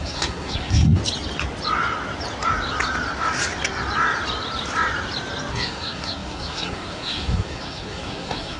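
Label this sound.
birds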